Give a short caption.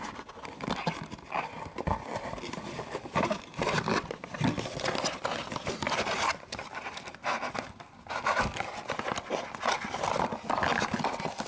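Clear plastic packaging bags crinkling and rustling as they are handled and opened, with a few short pauses.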